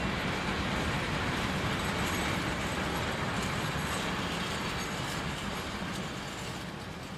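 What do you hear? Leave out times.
Container freight train's flat wagons rolling past at close range.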